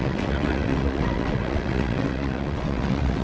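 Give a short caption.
Freight train of open-top cars rolling through a grade crossing: a steady rumble with wheel clatter.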